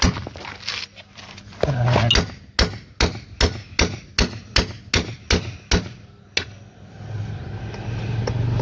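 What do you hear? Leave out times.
Hammer striking a steel punch to pierce the wall of an HDPE pipe.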